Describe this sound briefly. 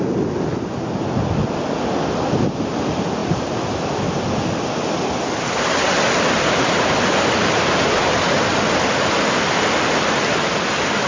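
Ocean surf breaking and washing over the shore, with wind on the microphone.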